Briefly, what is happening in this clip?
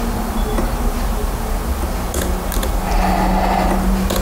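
Computer keyboard typing.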